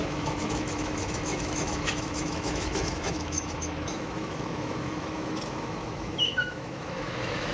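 A machine running steadily with a continuous low hum, and a brief high squeak about six seconds in.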